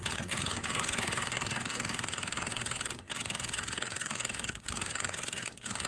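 Pneumatic impact wrench running on a car wheel's lug nuts, fitting a newly mounted wheel. It goes in runs of one to three seconds with short breaks between nuts, about four runs in all.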